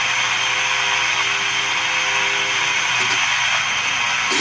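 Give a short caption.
Hallicrafters S-38 shortwave receiver giving steady static hiss and a low hum from its speaker as the band spread is tuned.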